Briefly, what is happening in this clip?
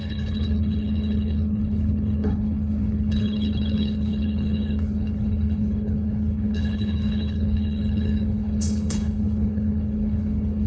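A steady low hum runs under everything.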